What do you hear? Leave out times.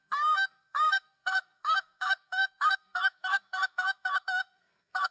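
Reed Canada goose call blown by hand: two-note honks, each breaking from low to high, that start long and grow steadily shorter and faster as the first part of each call is shortened, working toward the cluck.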